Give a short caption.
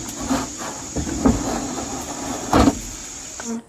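A corrugated roofing sheet is handled on a wooden coop frame, giving scattered knocks and scrapes.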